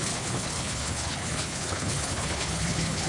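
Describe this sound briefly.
Steady rain falling.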